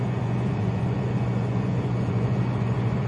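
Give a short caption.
A large engine running steadily with a constant low hum.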